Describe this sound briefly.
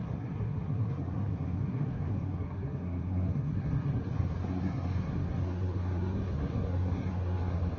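Komatsu PC360-10 excavator's six-cylinder diesel engine running steadily as the upper structure swings round.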